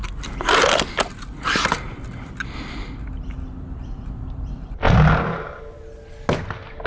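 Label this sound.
dart blaster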